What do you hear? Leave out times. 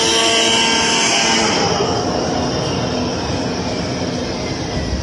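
CNC flatbed carton cutting machine running, its motors giving a steady whine of several tones.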